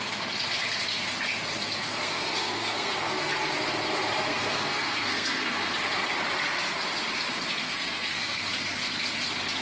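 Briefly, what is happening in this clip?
Steady rush of running water.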